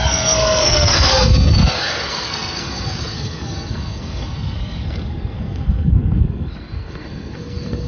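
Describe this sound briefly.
Freewing T-33 model jet's 80mm electric ducted fan whining as the jet flies past.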